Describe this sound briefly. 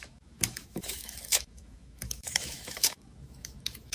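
Washi tape being unrolled, torn and pressed onto paper, with a craft knife trimming along it, in several short rasping bursts.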